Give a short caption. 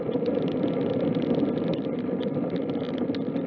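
A steady loud rush of wind buffeting the microphone of a camera on a moving road bike, mixed with tyre noise on tarmac, with occasional small knocks.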